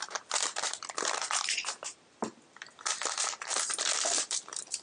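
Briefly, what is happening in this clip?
Crinkling and rustling of a Disney pin blind bag's wrapping being torn open and handled, in irregular crackly bursts with short pauses.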